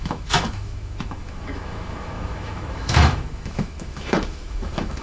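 A single sharp thump about three seconds in, with a few faint taps and clicks before and after it.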